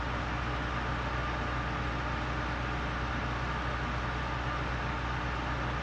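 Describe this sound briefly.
Heavy engines running steadily as a Putzmeister trailer concrete pump works with a ready-mix truck feeding its hopper. It is a constant drone with a steady hum and no separate strokes or pauses.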